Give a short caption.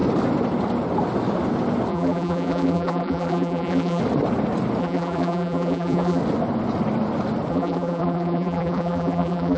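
Large bulk carrier's engine and exhaust rumbling steadily as the ship passes.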